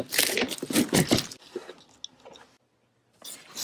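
Cardboard shipping box being opened by hand: crackling, rustling rips of cardboard and tape for the first second and a half, then quiet, and another short rustle near the end.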